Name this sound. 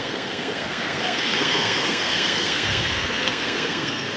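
surf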